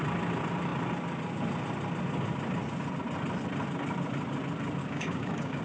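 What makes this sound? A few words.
engine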